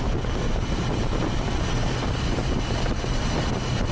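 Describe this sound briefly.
Motorcycle riding at a steady speed: a constant low engine hum under heavy wind noise on the microphone, with a faint steady high whine.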